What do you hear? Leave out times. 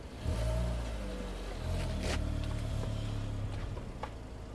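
A car tyre rolling slowly over plastic toy soldiers, which crack and snap in many quick sharp clicks.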